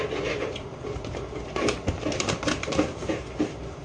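A plastic food packet crinkling as it is handled, with irregular crackles and clicks.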